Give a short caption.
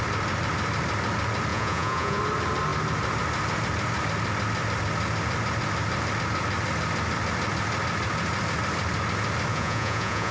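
Diesel coach engine idling steadily, heard through its open rear engine bay.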